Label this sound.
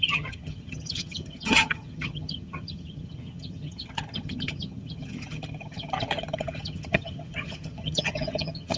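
chicken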